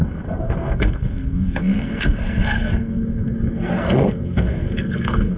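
Boat's electric trolling motor humming steadily, its pitch sliding briefly as the speed changes, with a few sharp knocks over it.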